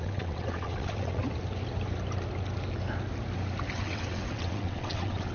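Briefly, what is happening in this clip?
Sea water gently lapping and trickling among breakwater rocks over a steady low hum.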